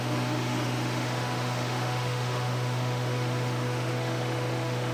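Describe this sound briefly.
Oliver 1850 tractor's engine running steadily at a constant speed.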